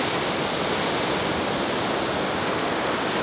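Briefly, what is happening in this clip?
Ocean surf breaking on a sandy beach.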